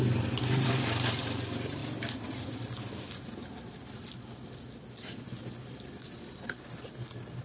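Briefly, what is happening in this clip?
Close-up eating sounds: chewing and lip smacking from a man eating rice and fried salted fish by hand, with small scattered clicks.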